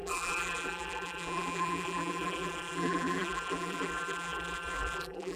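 Stepper motor of a Dobot robot-arm and conveyor sorting line whining steadily for about five seconds: a chord of high, even tones that starts just after the opening and cuts off suddenly with a click near the end.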